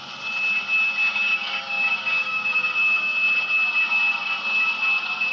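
Sound-equipped HO scale GP7 model locomotive running on the track, its Tsunami 2 sound decoder playing diesel prime mover sound through the model's small speaker, getting louder about half a second in. A steady high whine runs under it throughout.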